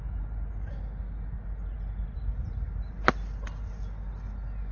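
A golf iron strikes a ball off a tee mat: one sharp, crisp click about three seconds in, with a fainter click just after it. Under it, a steady low rumble of wind on the microphone.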